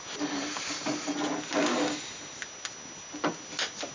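Clear vinyl beer line being handled and rubbed, followed by a few sharp clicks near the end, the sharpest as the line is snipped in half with a hand tool.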